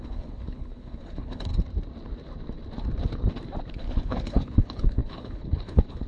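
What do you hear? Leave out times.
Mountain bike rolling down a bumpy dirt trail: wind buffets the microphone while the bike rattles and knocks sharply over bumps.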